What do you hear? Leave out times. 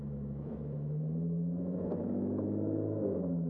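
Street traffic heard from a moving bicycle: a steady rumble of road and wind noise.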